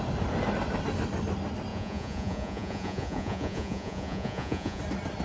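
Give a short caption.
Freight train tank cars and autorack cars rolling past: a steady rumble and rattle of steel wheels on rail, swelling and easing a little, with a few sharp clicks of wheels over rail joints.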